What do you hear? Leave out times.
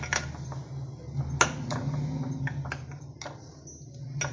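Steel spoon stirring curd in a glass bowl, with irregular light clicks and scrapes of the spoon against the glass over a soft, steady swishing.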